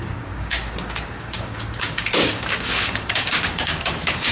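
Irregular sharp clicks and snaps of hand cutters working on nylon packing straps as the straps are handled and snipped, the loudest a little over two seconds in.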